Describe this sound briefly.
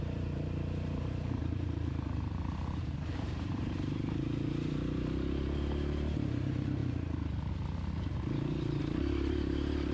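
Dirt bike engine running under a rider, its pitch rising and falling as the throttle is worked, with rattling and scraping from the bike over the ground.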